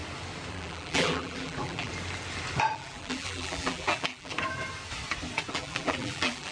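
Onions and crushed garlic frying in oil in a clay pot, a steady sizzle, with a sharp knock about half a second in and many short crackles from the middle on as curry leaves are dropped into the hot oil.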